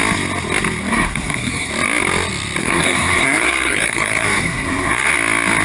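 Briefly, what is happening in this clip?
Honda TRX450R quad's single-cylinder four-stroke engine racing over a dirt motocross track, revving up and down with the throttle.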